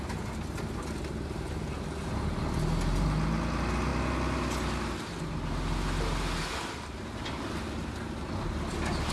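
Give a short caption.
Heavy earthmoving machinery's diesel engine running under changing load.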